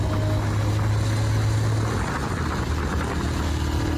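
A motor vehicle's engine running steadily, heard from close by. Its low hum drops a little in pitch about two seconds in.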